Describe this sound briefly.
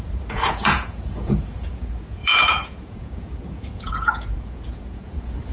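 A glass tumbler and a glass jar set down on a wooden dining table: a few separate clinks and knocks, some with a short glassy ring.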